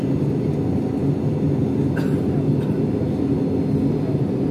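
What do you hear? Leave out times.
Airliner cabin noise in flight: a steady low rumble of jet engines and airflow, heard from inside the cabin at a window seat.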